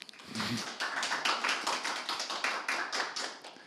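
Applause from a small audience in a room, a quick run of many irregular claps that starts about half a second in and dies away near the end.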